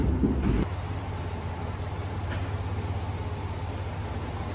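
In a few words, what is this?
train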